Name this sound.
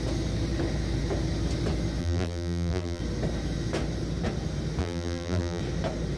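footsteps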